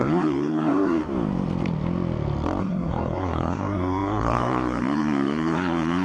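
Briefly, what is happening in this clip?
Motocross dirt bike engine ridden hard around a dirt track, its pitch climbing and dropping over and over as the throttle is opened and shut, heard from a helmet-mounted camera.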